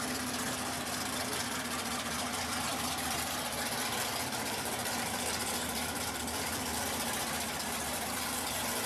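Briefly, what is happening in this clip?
Muscle-car V8 engines idling one after another, with the engine note changing abruptly at each cut to the next car.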